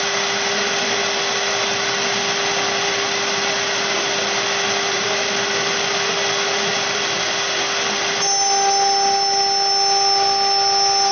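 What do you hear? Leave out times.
FL-1325 CNC router's high-speed spindle running and routing a wooden panel, a steady whine over the hiss of the cut.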